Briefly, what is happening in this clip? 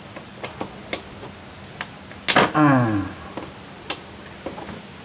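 A socket ratchet and metal tools clicking and clanking on a scooter engine as bolts are undone: scattered sharp clicks.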